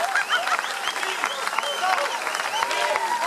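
Audience applauding, many hands clapping steadily, with voices calling out from the crowd over it.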